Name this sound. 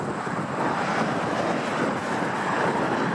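road traffic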